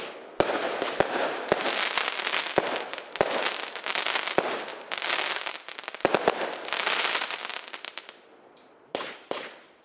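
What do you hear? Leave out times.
Benwell 'Fire in the Hold' 26-shot firework cake firing: a rapid run of sharp reports over a near-continuous noisy rush.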